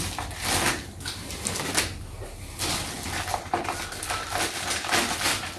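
Clear plastic bag crinkling and rustling in irregular short bursts as it is handled.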